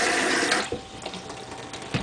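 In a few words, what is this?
running water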